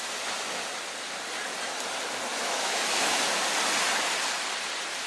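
Small waves breaking and washing up the beach, a steady rush of surf that swells to its loudest about halfway through and then eases.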